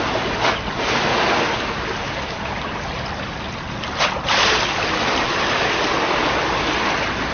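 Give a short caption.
Small harbour waves washing against a concrete seawall.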